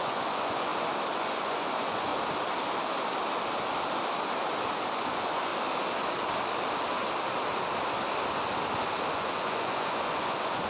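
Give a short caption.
Steady rushing of a flooded river running fast over rocky rapids.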